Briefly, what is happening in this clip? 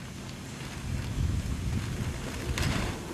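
Wind buffeting the microphone as a heavy low rumble, with a few short knocks or rustles on top.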